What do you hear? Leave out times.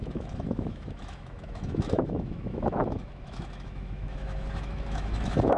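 Jeep driving up a rough dirt track: the engine runs steadily underneath, with irregular rushes of wind and road noise a few times.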